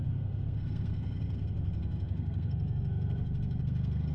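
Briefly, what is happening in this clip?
VDL Citea LLE 120 city bus's diesel engine running under way.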